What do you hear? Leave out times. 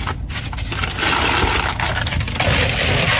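Paper takeaway bag rustling and crinkling as hands rummage inside it, in quick irregular crackles.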